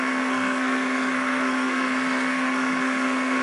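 Steady hum with a faint even hiss under it: the background noise of the recording while nobody speaks.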